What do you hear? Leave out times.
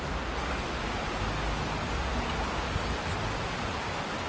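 Shallow stream running over stones in a riffle: a steady rushing of water.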